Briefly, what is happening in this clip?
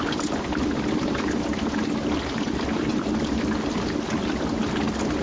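Oxyhydrogen (HHO) brazing torch flame hissing steadily with fine crackling as it heats a steel tube joint and brazing rod.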